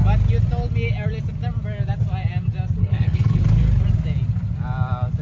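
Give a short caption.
Motorcycle engine of a passenger tricycle (motorcycle with covered sidecar) running and pulling along.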